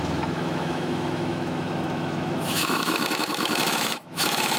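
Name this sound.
impact wrench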